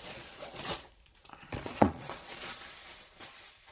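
Packaging rustling and crinkling as a diamond painting kit is handled, with one sharp knock about two seconds in.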